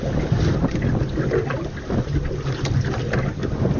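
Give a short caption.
Wind buffeting the microphone on a small aluminium boat at sea, with water lapping at the hull.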